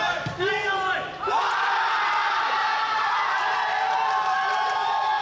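Spectators and players cheering and shouting for a goal: one loud cheer of many voices starts about one and a half seconds in and holds for about four seconds. Before it come single shouted calls.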